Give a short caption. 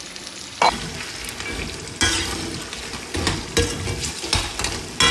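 Dried buffalo meat tipped into hot spiced oil in an iron wok, sizzling.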